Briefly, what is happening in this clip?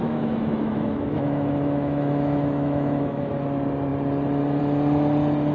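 Motorcycle engine running on the road.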